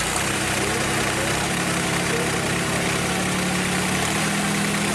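Diesel engines of a John Deere 5310 and a Ford 3600 tractor running at a steady speed, their note strengthening a little after about two seconds.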